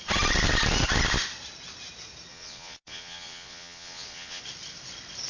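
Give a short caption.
Chestnut-fronted macaws giving loud, harsh screeches.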